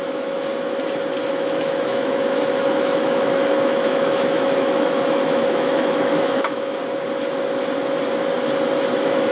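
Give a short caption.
Aerosol spray can of Tamiya TS-50 Mica Blue hissing as the color coat goes on.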